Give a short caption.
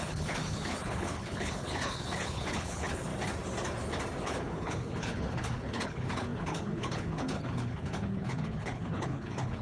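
Mine-train ride cars rolling along their track, with a steady rumble and a low hum, and wheels clattering and clicking over the rails.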